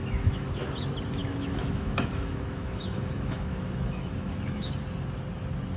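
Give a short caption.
Outdoor ambience: small birds chirping in short calls over a low, steady rumble of wind and distant traffic.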